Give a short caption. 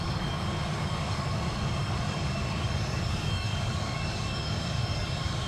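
Aircraft de-icing rig spraying de-icing fluid from a hand nozzle onto a jet's wing: a steady loud rumble and hiss under a constant high whine.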